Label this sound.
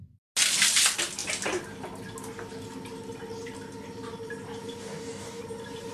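water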